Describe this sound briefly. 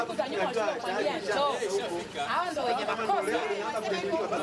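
Speech only: several voices talking over one another in a group conversation.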